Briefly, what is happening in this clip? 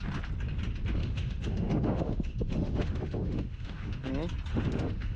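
Wind buffeting the camera microphone.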